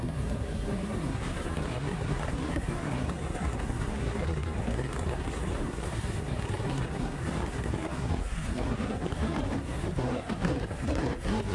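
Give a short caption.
Wind rushing and buffeting over the microphone of a phone held at a moving car's window, with road noise underneath.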